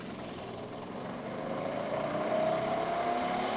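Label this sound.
go-kart engine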